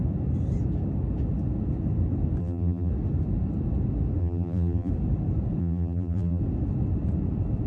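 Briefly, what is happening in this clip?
Steady cabin noise inside an Airbus A319 in flight: jet engine and airflow as an even, low rush that does not change.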